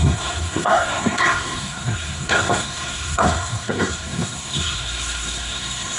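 A metal spoon stirring and scraping food in an aluminium wok, clinking against the pan several times with short metallic rings, over a steady sizzle of frying. The clinks come mostly in the first four seconds, then thin out.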